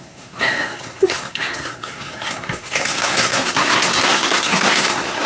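Huskies making short whining vocal sounds while begging for a biscuit, followed in the second half by a dense run of crackling, clicking noises.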